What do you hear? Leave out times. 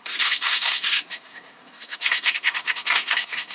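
Stainless steel butter knife being hand-sanded with 150-grit sandpaper to clean off light rust. The rasping strokes come fast and back-and-forth in several runs, with short pauses between them.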